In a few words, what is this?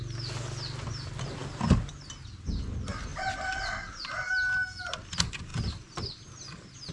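rooster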